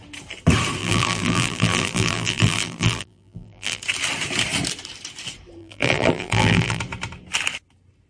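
Crackling, rustling handling noise of food being worked over parchment paper, in three stretches broken by short gaps, then silence for about the last two seconds.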